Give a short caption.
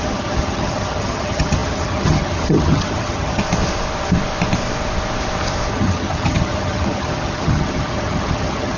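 Irregular small plastic clicks and light knocks as the snap-fit front bezel of an LED TV is prised loose by hand.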